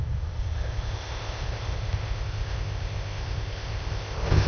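Sea surf washing against the breakwater rocks, with wind buffeting the microphone as a steady low rumble; the wash of the waves swells louder near the end.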